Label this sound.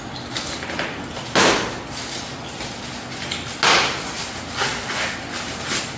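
bicycle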